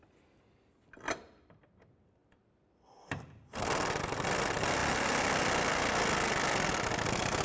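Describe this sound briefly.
Impact wrench running down the trailing arm bracket mounting bolts.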